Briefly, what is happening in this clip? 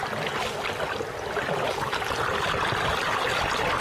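Water lapping and splashing against the side of a small boat under way, with many small splashes.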